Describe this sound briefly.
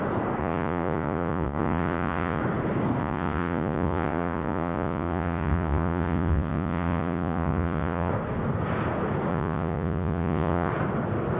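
Airbus A321 jet airliner on its takeoff roll, engines at takeoff thrust: loud, steady jet engine noise.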